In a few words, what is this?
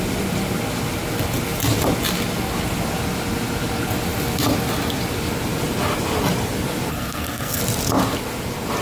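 knife chopping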